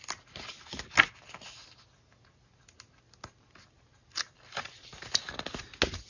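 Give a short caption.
Pages of a thin paper booklet being turned by hand: a string of short, faint papery flicks and rustles.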